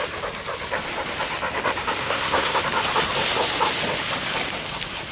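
A hunting dog panting rapidly and rhythmically, warm from a retrieve.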